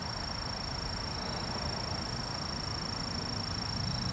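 Steady outdoor background noise with a faint, constant high-pitched whine; no distinct event.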